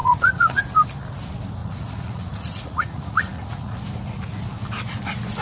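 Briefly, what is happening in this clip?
A dog whining in short high-pitched notes.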